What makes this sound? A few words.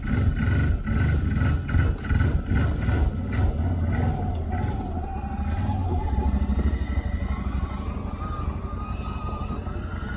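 ATV engine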